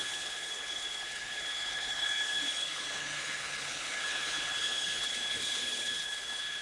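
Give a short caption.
Lupe Pure cordless stick vacuum running steadily, a high motor whine over rushing air, as its floor head is pushed back and forth over wiry carpet picking up porridge oats and cornflakes.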